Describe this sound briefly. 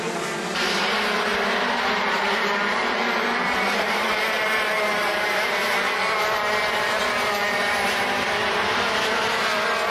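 Several racing go-kart engines buzzing at high revs as a pack of karts races by, their pitches wavering up and down together through the corners.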